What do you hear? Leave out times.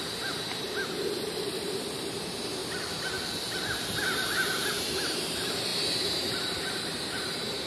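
WLtoys V959 quadcopter's small motors and propellers whining steadily as it flies low.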